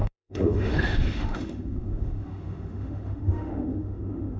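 Wind rumbling on the microphone and water lapping around a small fishing boat. The sound cuts out briefly just after the start, and a louder rush of noise follows for about a second.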